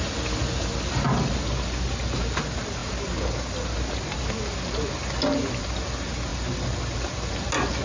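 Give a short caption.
Twisted glutinous-rice doughnuts (chapssal kkwabaegi) deep-frying in a fryer of hot oil, a steady sizzle.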